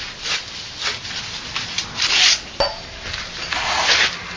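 Copper pipe and a tubing cutter being handled: irregular short scraping strokes and a few metallic clinks, with a sharp click about three seconds in. Near the end sanding cloth rubs on the pipe.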